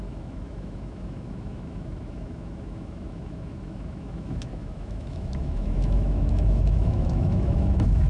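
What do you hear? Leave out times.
Car driving noise: a quiet low hum while the car waits at the light.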